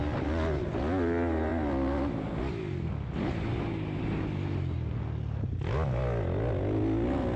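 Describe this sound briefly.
Pit bike engine heard from the rider's helmet camera, its revs climbing and falling over and over as the rider accelerates down the straights and backs off the throttle, with short dips in revs several times.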